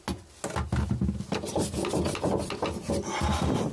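Irregular knocks, clicks and rubbing from hands handling a wooden bathroom vanity cabinet and the camera close to the microphone, as the cabinet under the sink is opened.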